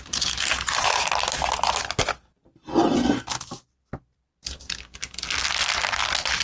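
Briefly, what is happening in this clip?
Parchment paper crinkling and rustling in several bursts as the top sheet is peeled back off a chilled, rolled-out slab of craquelin cookie dough.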